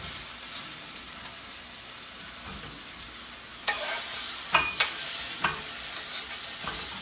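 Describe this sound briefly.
Chicken pieces sizzling as they brown in a hot skillet, a steady frying hiss.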